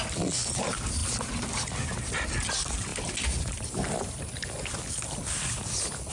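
Boston terriers chewing and scuffling over chunks of watermelon: a run of short, irregular mouth and nose noises with a few brief low grunts.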